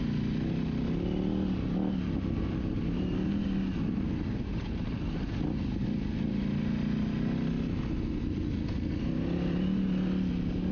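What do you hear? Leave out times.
KTM 790 Adventure R's parallel-twin engine, fitted with an Arrow slip-on exhaust and de-cat mid pipe, running under riding load on a dirt trail, its note rising and falling as the throttle opens and closes.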